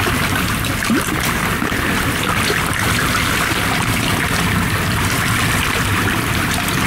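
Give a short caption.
Small sea waves lapping and trickling among shoreline rocks: a soft, steady wash with many little splashes, over a low rumble.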